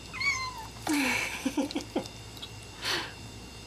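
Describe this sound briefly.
Abyssinian kitten crying while it eats, protesting its first meal of raw greens mixed with canned food.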